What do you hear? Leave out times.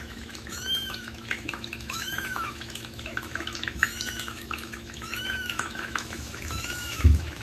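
Newborn kitten mewing.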